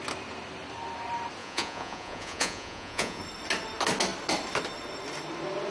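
A run of sharp metallic clicks and clanks, about nine in three seconds, bunched closest about four seconds in, each with a short ringing tail. They come over a steady factory hum, typical of hand tools and metal parts being handled on a car assembly line.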